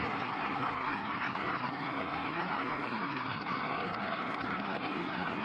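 Wheel loader fitted with a snow plough blade, its diesel engine running steadily as it pushes snow.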